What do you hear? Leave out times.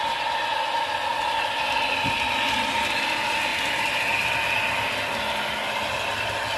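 Model train running on a layout.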